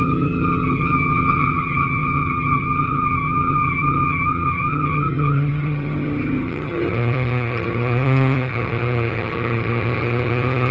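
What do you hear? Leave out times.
Toyota Tacoma pickup doing a burnout: its engine is held at high revs while the rear tyres spin on the pad.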